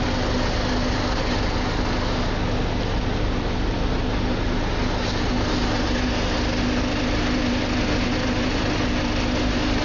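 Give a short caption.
Idling vehicle engines: a steady, unchanging mechanical hum with a constant low drone.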